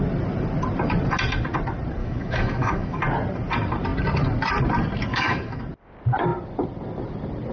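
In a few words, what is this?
ratchet wrench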